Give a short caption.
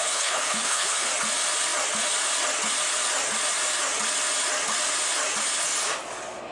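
Mazda 3 (BK) 1.6-litre 16-valve engine cranked on its starter for a compression test of cylinder one.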